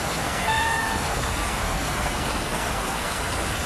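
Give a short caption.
Steady rain falling.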